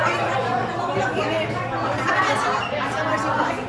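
Background chatter: several people talking at once, overlapping and continuous, with no single voice standing out.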